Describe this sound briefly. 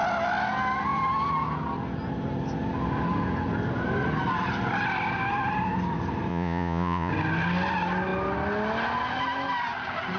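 Drift cars sliding through a corner one after another, tyres screeching and engines revving up and down as they hold the slide.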